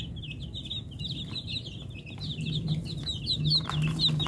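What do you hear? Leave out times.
A flock of chicks peeping and cheeping almost without pause, over many short taps and clicks as they peck at the ground.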